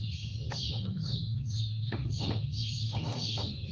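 A small bird chirping over and over, about three short chirps a second, with a few light clicks from test leads and alligator clips being handled.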